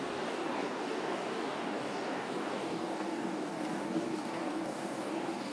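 Steady outdoor background noise, with a low steady hum coming in about three seconds in.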